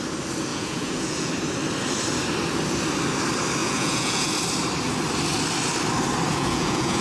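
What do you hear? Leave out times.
JMSDF MCH-101 (AW101 Merlin) helicopter's three turbine engines running on the ground as its rotors turn up during start-up.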